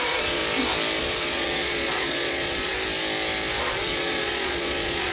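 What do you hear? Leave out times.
Electric dog grooming clippers buzzing steadily as they shave through a heavily matted coat.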